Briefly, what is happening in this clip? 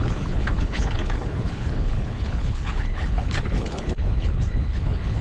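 Heavy wind buffeting the microphone over sea water, with scattered knocks and clatters as a netted lobster pot is hauled by hand over the side of a small boat.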